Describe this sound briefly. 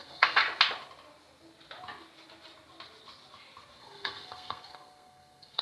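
Knife cutting through baked börek in a metal baking tray, the blade clinking and scraping against the tray.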